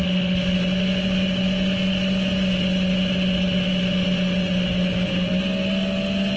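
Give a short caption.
FPV quadcopter's brushless motors and tri-blade propellers humming steadily in flight, the pitch shifting a little with throttle.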